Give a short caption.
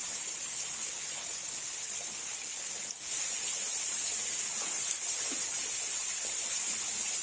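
Steady rushing and splashing of water in a biofloc fish tank crowded with rohu fish.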